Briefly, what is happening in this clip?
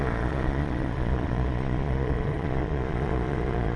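Motorcycle engine heard from on board while riding, its pitch climbing slowly as it accelerates and dropping back at gear changes a few times, over a steady low wind rumble on the microphone.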